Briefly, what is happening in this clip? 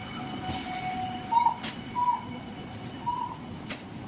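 Ghugni, a dried yellow pea curry, simmering and bubbling in a kadai.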